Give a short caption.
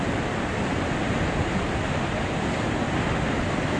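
Flash-flood water of a hill torrent swollen by heavy rain, rushing and churning through its channel in a steady, unbroken roar of water.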